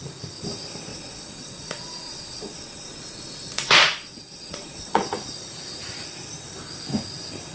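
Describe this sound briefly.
Kernels of a corn cob crackling in a gas-stove flame: about a dozen sharp, irregular pops and cracks.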